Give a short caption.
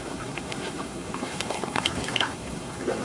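Creek water lapping and trickling softly around someone wading, with scattered small irregular splashes.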